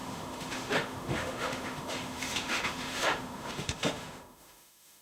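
Steady room hiss with a faint hum, broken by a handful of sharp clicks and light knocks; it cuts off to near silence about four seconds in.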